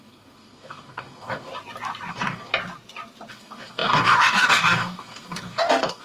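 Chopped shallots going into a cooking pan and being worked with a utensil: irregular scraping and rubbing from about half a second in, with a louder rushing burst lasting about a second midway.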